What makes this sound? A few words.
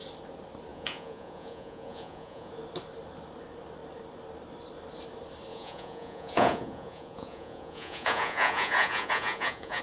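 spoon stirring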